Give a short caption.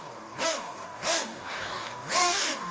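Traxxas Nitro Slash's small nitro engine idling.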